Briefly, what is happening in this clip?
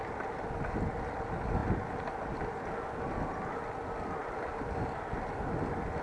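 Wind rushing over an action camera's microphone while cycling, with road rumble and a faint steady hum underneath.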